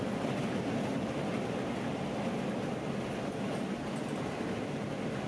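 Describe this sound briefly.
Steady rumble of a moving coach heard from inside the cabin: road and engine noise, even and unbroken.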